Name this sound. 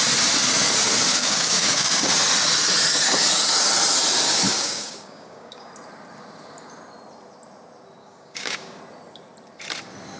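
steam locomotive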